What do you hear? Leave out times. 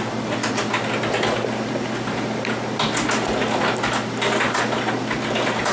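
Typing on a computer keyboard: uneven runs of keystroke clicks with short pauses between them, over a low steady hum.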